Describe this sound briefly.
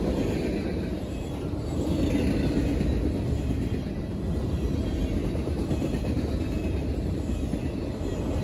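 Tank cars and boxcars of a CSX manifest freight train rolling past close by.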